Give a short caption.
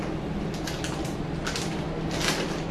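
Plastic spice packet crinkling and crackling in the hands while powdered turmeric is shaken out of it onto a steel plate: a string of sharp crackles and clicks.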